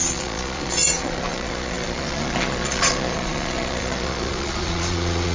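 Steady machine hum with a few light metallic clinks, near the start, about half a second in and about two and a half seconds in.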